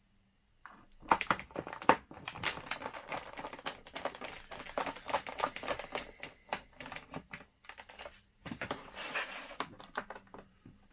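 Rapid, irregular small clicks and plastic rattling of a screwdriver working screws out of a car instrument cluster's plastic housing, with a short scraping rustle about eight and a half seconds in.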